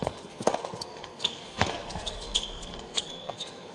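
Tennis rally on an indoor hard court: the ball is struck by rackets and bounces off the court, a sharp knock every half second to a second. Short high squeaks of sneakers on the court come between the hits.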